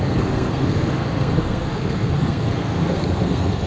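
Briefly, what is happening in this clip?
Motorcycle engine running at a steady riding speed, with road and wind noise.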